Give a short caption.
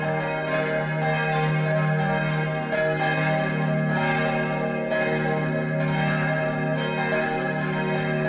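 Full peal of four church bells ringing together, their strike tones E-flat, G, B-flat and C (es¹, g¹, b¹, c²): a dense, unbroken tumble of overlapping strokes over a sustained hum. The bells sound modern, most likely cast by Kurtz of Stuttgart.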